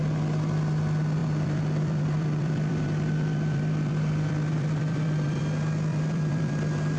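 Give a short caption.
Heavy diesel engine running at a steady speed, a constant low drone with a faint whine above it.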